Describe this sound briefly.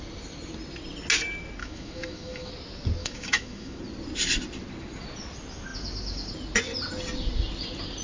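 Pressed-metal parts of a tin toy cash register being handled, giving a few sharp clicks and taps. Birds sing faintly in the background.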